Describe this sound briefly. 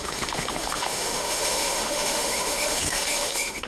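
Squeaking and clicking of a pedal-powered generator bike being pedalled.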